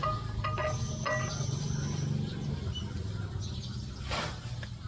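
Metal utensil clinking against a dish a few times in the first second and a half, each strike ringing briefly, over a low steady hum.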